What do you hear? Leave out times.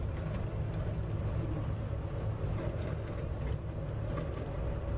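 Inside an elevated train in motion: a steady low running rumble with a faint constant hum above it and a few light clicks.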